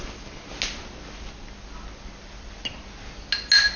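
Spoon clinking against crockery as apple sauce is served: a mostly quiet stretch with a few faint clicks, then one sharp, briefly ringing clink near the end.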